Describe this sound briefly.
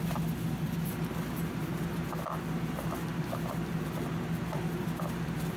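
Paper towel crinkling and rubbing as a gloved hand turns a loosened motorcycle oil filter off by hand, with a few short clicks, over a steady low hum.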